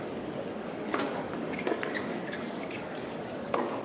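Tennis ball being struck during a point, three short sharp pops about half a second in, one and a half seconds in and just before the end, over the steady low hush of a stadium crowd.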